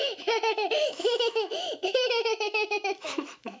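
A young girl laughing hard: a long, high-pitched run of quick ha-ha-ha pulses, about four or five a second, that stops a little after three seconds in.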